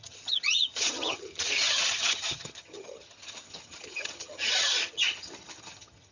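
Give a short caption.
Chickens dust-bathing in their feed.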